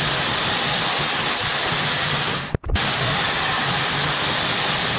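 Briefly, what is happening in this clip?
DeWalt jigsaw cutting 1/8-inch aluminium sheet, running steadily with three short breaks.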